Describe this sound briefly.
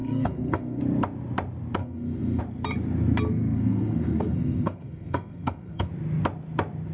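Steel meat cleaver chopping raw chicken on a wooden log chopping block.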